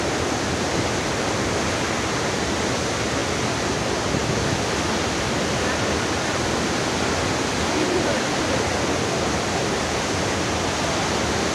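Steady, even rush of Athirappilly Falls, a large waterfall pouring onto rocks.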